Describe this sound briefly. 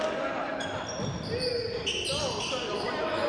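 Basketball game sounds in a gymnasium: a basketball bouncing on the hardwood floor, with players' voices ringing through the large hall.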